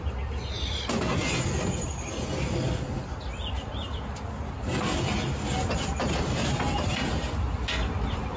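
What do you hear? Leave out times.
A quarter-inch steel plate being carried and shifted by hand.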